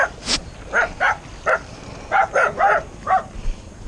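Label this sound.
animal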